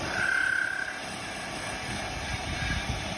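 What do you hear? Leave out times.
Wood lathe running steadily, spinning a small turned wooden knob in its chuck; a continuous motor hum with a steady whir.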